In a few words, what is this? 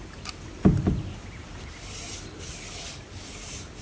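paintbrush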